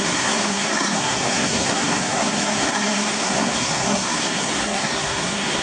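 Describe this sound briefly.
Rotax 912 flat-four aircraft engines driving pusher propellers on a ground run-up: running steadily at idle.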